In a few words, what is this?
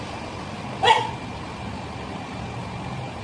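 dog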